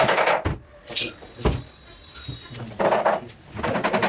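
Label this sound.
cordless drill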